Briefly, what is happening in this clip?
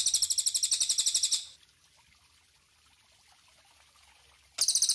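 Belalang kecek bush cricket (katydid) stridulating.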